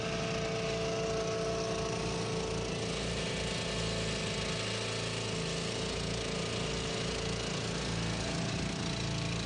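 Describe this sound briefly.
Small single-cylinder engine of a portable generator running steadily at constant speed.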